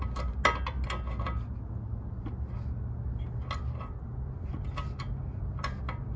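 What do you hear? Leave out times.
Light, irregular metallic clicks and clinks as a Honda GCV engine's crankshaft is turned by hand with the valve cover off, over a low steady hum. The crank turns while the piston stays put, which the mechanic takes for a broken connecting rod.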